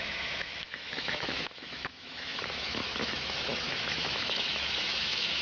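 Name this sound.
steam locomotive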